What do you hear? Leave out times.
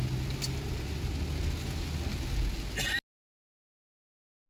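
Inside a car driving through a heavy rainstorm: steady engine and road rumble under a hiss of rain and wet tyres.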